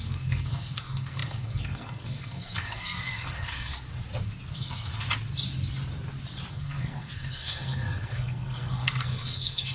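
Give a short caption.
Occasional sharp clicks and knocks of hand tools on metal as a mechanic works on the belt and pulleys of a Toyota 5K engine that is switched off.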